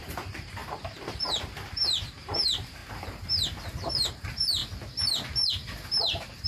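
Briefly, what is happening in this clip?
A bird calling.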